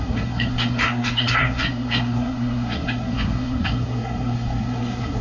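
Small songbirds calling: quick clusters of short chirps, thickest about half a second in and again near the end, with a faint run of very high thin notes between them, over a low steady hum.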